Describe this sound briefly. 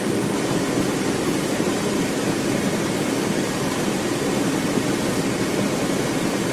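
Steady engine and road noise inside the cab of a military vehicle as it drives, with a faint steady high whine.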